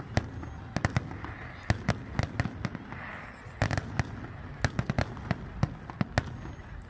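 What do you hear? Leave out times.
Aerial fireworks bursting.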